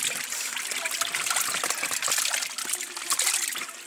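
Water splashing and churning as a crowded mass of harvested fish thrashes at the surface of a biofloc tank, with a plastic basket scooping among them: a dense, continuous crackle of many small splashes.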